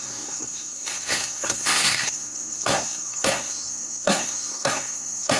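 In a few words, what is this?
knife chopping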